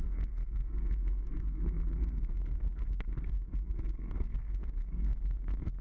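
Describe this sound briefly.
Steady heavy low rumble of wind and ride vibration on the microphone of a camera carried on a Niner Jet 9 RDO mountain bike rolling along dirt singletrack.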